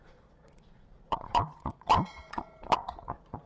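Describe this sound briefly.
Raw ribs squelching and slapping wetly as they are tossed by hand in a liquid marinade in a glass bowl.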